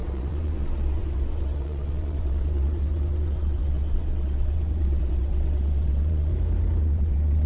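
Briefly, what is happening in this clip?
Ford Focus ST/RS turbocharged five-cylinder engines running loud and low as the cars creep slowly by.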